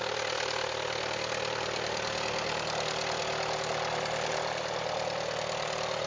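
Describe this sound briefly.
Halberstadt D.IV replica biplane's piston aero engine idling steadily on the ground, its propeller turning.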